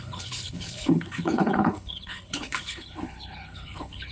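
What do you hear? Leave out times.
Chickens clucking, with a few sharp clinks of a steel serving spoon against steel bowls and plates.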